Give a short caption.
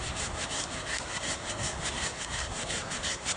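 Hand saw rasping back and forth through the maple trunk, faint.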